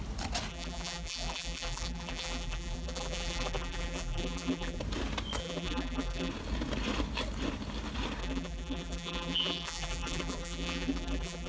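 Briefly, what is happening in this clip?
Powdery ice crunching in short, scattered bursts with quiet stretches between.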